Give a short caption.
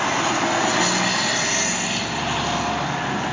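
Fire engine responding with its siren: a siren wail falls slowly in pitch.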